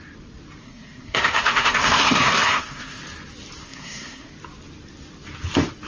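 Packaging being handled: plastic, bubble wrap and paper wrapping crinkle. The loudest stretch is a dense rapid crackle lasting about a second and a half, beginning about one and a half seconds in, with a couple of short knocks near the end.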